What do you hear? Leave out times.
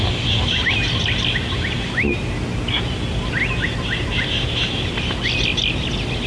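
Wild birds chirping and calling, a busy run of short high notes and quick pitch sweeps.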